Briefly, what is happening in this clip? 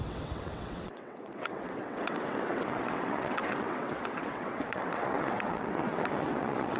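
Ocean surf and wind on the microphone.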